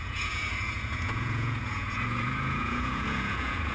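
Quad (ATV) engine running at low revs, picking up a little about halfway through as the machine moves off.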